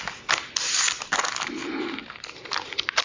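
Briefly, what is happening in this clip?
Small plastic parts bags crinkling and rustling in irregular short bursts as hardware is handled and taken out.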